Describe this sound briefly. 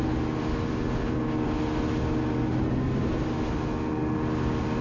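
Speedboat engine running steadily at speed, an even engine drone under a constant rush of water and spray along the hull.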